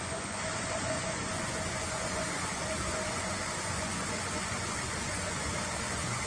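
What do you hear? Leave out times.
Small pond waterfall splashing steadily as water spills over a stone ledge into the pool. Under it runs a thin whine that slowly falls in pitch.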